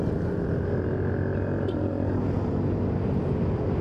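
Yamaha Mio i 125 scooter's single-cylinder four-stroke engine running steadily at cruising speed, with wind and road noise from the ride.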